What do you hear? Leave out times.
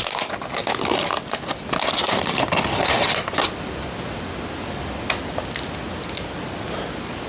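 Wax-paper wrapper of a Garbage Pail Kids trading-card pack being torn open and crinkled by hand.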